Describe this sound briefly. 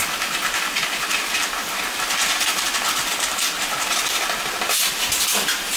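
Small handling noises during a veneer glue-up.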